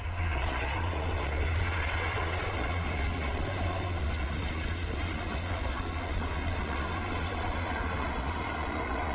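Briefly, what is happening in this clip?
Airbus A380's four jet engines running loudly as the airliner touches down and rolls out on the runway.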